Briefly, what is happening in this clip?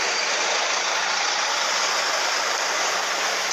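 A car driving slowly past at close range.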